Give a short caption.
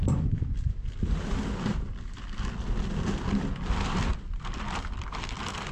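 Rustling and crinkling of hands working potting soil and pots while repotting plants.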